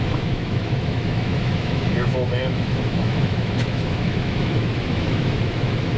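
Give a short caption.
John Deere combine running steadily while harvesting corn and unloading grain through its auger into a cart alongside, heard from inside the cab as a loud, even machinery drone.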